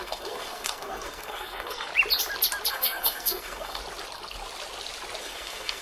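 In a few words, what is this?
bird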